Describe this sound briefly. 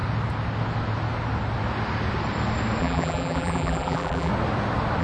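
Steady road traffic noise: a constant low rumble with a hiss over it.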